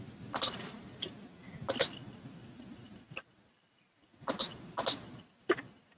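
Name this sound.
computer click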